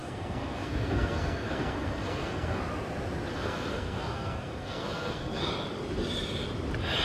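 Wind buffeting the camera microphone, a low rumble throughout, with a brief rustle of handling noise near the end.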